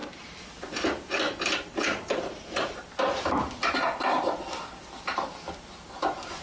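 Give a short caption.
C-clamps being fitted and screwed down to hold an electric motor to a wooden workbench: irregular clicks, knocks and scrapes of metal on metal and wood.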